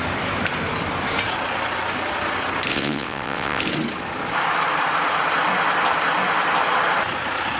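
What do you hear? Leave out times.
Rail wagon steel wheels rolling slowly along the rail with a steady rumble, running over and crushing objects laid on the railhead.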